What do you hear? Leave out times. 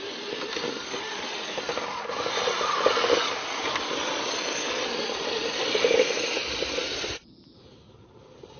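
Electric motor and gearbox of a WPL B24 GAZ 6x6 RC truck whining steadily as it drives over dirt, with its plastic chassis rattling.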